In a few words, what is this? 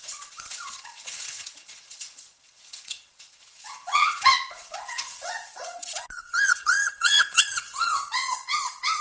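puppy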